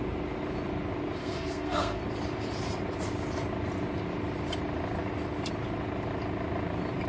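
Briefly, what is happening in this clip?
A car idling, heard from inside the cabin as a steady hum. A few faint clicks and smacks of someone chewing a bite of pizza come through.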